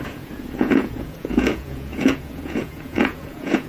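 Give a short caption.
Biting into and chewing a block of chalk close to the mouth: sharp, irregular crunches with softer chewing between them.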